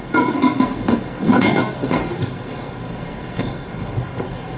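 Aluminium pressure cooker lid being set on the pot and twisted shut: a quick run of metal clanks and scrapes, the loudest about one and a half seconds in, then a couple of lighter knocks.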